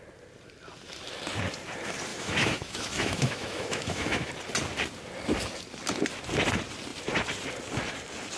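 Footsteps crunching and rustling through dry grass and forest-floor litter, starting about a second in and going on at an uneven walking pace.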